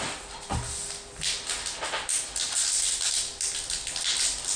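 Foil wrapper of a 2019 Panini Majestic football card pack crinkling and tearing softly as it is pulled open by hand, after a light thump a little under a second in.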